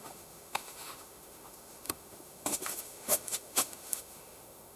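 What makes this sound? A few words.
pot handling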